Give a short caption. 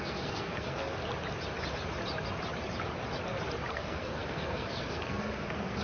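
Steady water-like rushing noise, as of a stream or rain, with many faint high ticks scattered through it.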